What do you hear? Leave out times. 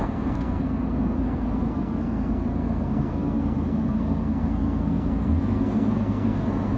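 Car engine and tyre noise heard from inside the cabin while driving, a steady drone.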